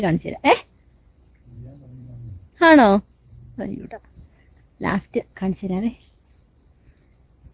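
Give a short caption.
A steady, high-pitched insect drone from the forest undergrowth, holding two constant tones throughout, heard between short bursts of a woman's speech.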